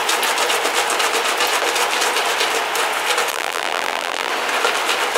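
Bristle shaving brush swirling Arko shaving soap lather on the face, a quick irregular run of small crackles and swishes.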